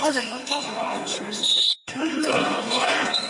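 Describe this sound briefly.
Basketball game sounds in a gymnasium: a ball bouncing and dribbling on the hardwood court among players' and spectators' voices, echoing in the large hall.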